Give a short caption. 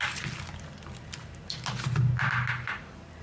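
A metal spoon stirring cut fruit in juice in a plastic bowl: wet squelching broken by scattered clicks of the spoon against the bowl.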